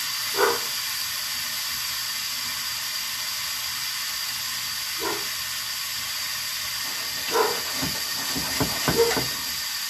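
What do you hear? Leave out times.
Chayote squash with onions and garlic cooking under a lid in a frying pan over lowered heat, giving a steady soft sizzling hiss.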